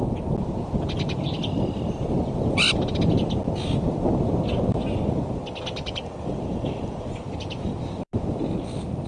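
Steady wind rumble on an outdoor microphone, with short high bird chirps and quick chittering trills every second or so; the sharpest, loudest chirp comes about two and a half seconds in.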